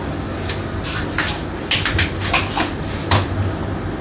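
Scattered light clicks and taps of kitchen utensils and containers being handled, about seven short knocks spread through a few seconds.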